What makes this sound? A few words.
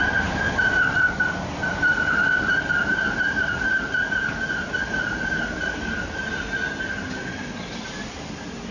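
train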